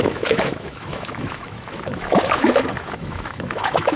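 Water splashing and knocking as a hooked rainbow trout is netted beside a kayak: the net dipping in and the fish thrashing, in a few short bursts, the sharpest near the end.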